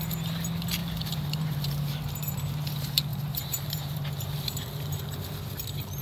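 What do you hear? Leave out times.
Small dogs play-wrestling on dry grass, scuffling with scattered light clicks, over a steady low hum that lasts most of the time.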